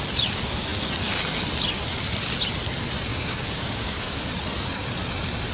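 Garden hose spray nozzle hissing steadily as a jet of water sprays onto plants.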